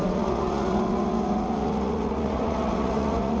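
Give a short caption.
VW Lupo GTI Cup car's four-cylinder engine running hard, heard from inside the caged cabin at racing speed.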